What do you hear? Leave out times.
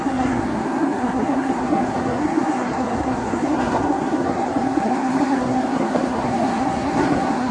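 Corrugated-cardboard production line (corrugator) running.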